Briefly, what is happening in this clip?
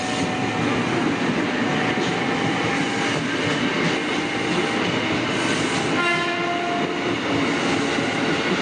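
KRL Commuter Line electric train running past along the platform.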